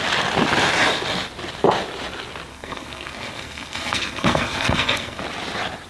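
Rustling of leaves and vines as a hand moves through the gourd plants, with a few sharp clicks or snaps: one about one and a half seconds in and a cluster around three and a half to four and a half seconds in.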